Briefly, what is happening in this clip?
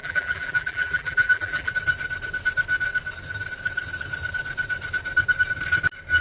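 A drill runs steadily, boring holes through a small metal knife-guard plate to start its tang slot. After a break, a handheld rotary tool with a thin bit whines as it grinds between the holes.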